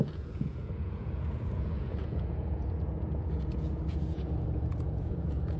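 A motor running steadily with a low, even hum. A few light clicks near the start come from the fish and lure being handled.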